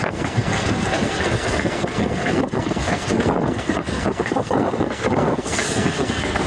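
Passenger train coach rolling along the track, heard from an open coach window: a steady rumble with rapid clicking of the wheels over the rail. A brief high hiss comes about five and a half seconds in.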